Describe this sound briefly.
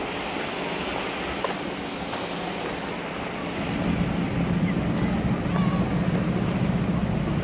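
Sea waves washing against the shore, with wind.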